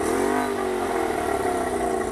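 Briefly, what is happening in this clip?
2020 Polaris RZR XP4 Turbo's turbocharged twin-cylinder engine idling through a freshly fitted Gibson Performance dual exhaust.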